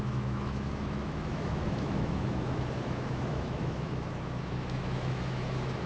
Koto island, Taiwan - Standing on the embankment side
Standing on the embankment side, Aircraft flying through, Sound of the waves
Zoom H2n MS +XY
Lanyu Township, Taitung County, Taiwan